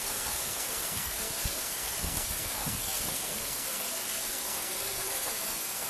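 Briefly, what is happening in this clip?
Heavy rain pouring steadily, a dense even hiss.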